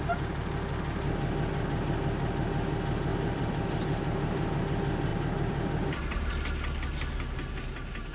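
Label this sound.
tractor engine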